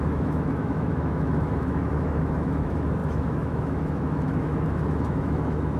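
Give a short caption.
Steady drone of an Airbus A320 heard from inside the cabin: jet engines and airflow, with a low hum underneath.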